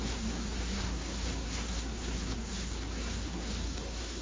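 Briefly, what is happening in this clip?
A pressure washer's engine runs steadily.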